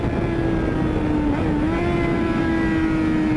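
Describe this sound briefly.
Yamaha FZ6N's inline-four engine pulling hard at high revs, heard from the rider's seat over steady wind rush. Its note slowly sinks and climbs again with throttle, with several quick dips and catches as the throttle is eased and reopened through the bends.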